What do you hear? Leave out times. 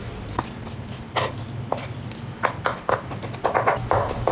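Kitchen clatter of utensil clicks and knocks.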